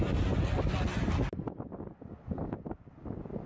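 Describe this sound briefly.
Loud noise of a jet airliner passing low overhead.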